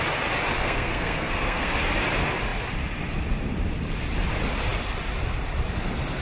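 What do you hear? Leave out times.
Rushing wind and sea noise, wind buffeting the microphone, swelling and fading slowly.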